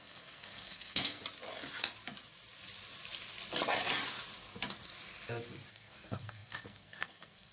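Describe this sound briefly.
Boiled noodles and vegetables sizzling in oil in an aluminium pot as they are tossed and stirred with a steel ladle, with a few louder scrapes of the ladle against the pot.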